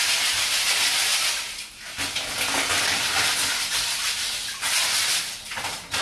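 Epsom salt crystals poured from a plastic bag into a filled bathtub: a steady hissing pour for about two seconds, then a short pause and stop-start spurts as the bag is shaken out.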